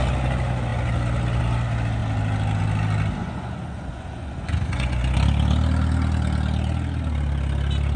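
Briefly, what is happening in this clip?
Kubota DC-93 combine harvester's diesel engine running under load, its pitch rising and falling several times as it speeds up and settles back.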